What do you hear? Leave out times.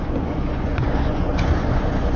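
1964 Kenworth self-loading log truck's engine running steadily, a constant low drone with a few faint clicks and knocks over it.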